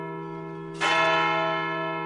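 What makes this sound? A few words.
bell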